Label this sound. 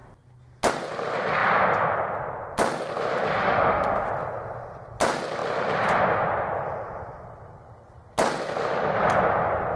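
rifle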